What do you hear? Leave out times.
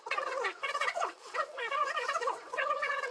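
A man's speech played fast-forward, turned into high-pitched, garbled chipmunk-like chatter with no words to be made out.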